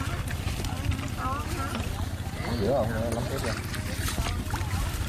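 A steady low rumble with faint voices talking in the background, heard about one and three seconds in.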